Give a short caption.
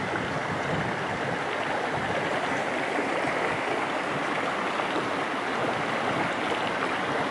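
Steady rushing of a mountain stream flowing close by.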